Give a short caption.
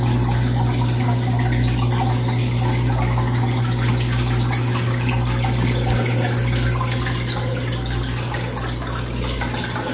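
Aquarium water trickling and dripping, most likely from the tank's filter return, over a steady low hum from the tank's running equipment.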